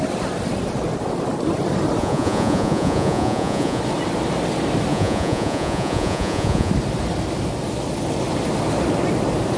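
Rough sea surf breaking and washing up a pebble shore: a steady, unbroken rush of water.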